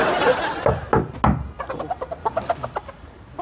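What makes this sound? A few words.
audience laughter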